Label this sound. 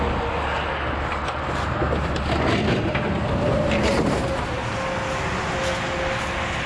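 truck engine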